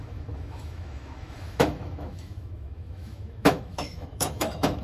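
Sharp knocks and clinks of brass items being handled and set down on a hard surface: one about two seconds in, then a quick run of several near the end.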